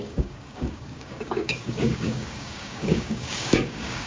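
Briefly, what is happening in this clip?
Fried rice stir-fried in a wok: a metal ladle knocks and scrapes against the wok again and again as the rice is tossed, with frying sizzle underneath.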